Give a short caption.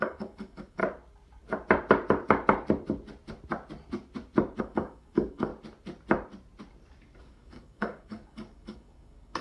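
Knife chopping shredded cabbage on a wooden tabletop.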